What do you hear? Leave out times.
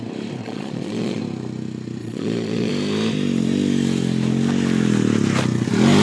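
Honda TRX250EX quad's single-cylinder four-stroke engine revving as the ATV rides closer, growing steadily louder, its pitch rising and falling with the throttle.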